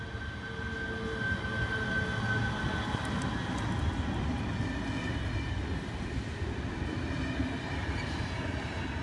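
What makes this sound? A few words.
train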